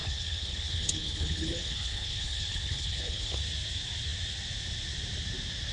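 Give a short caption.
Steady, high-pitched chorus of forest insects droning without a break.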